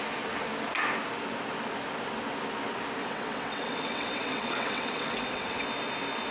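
Steady machine hiss, like a fan or air conditioning, with one sharp click about half a second in and a couple of fainter ticks later. A faint high whine joins about three and a half seconds in.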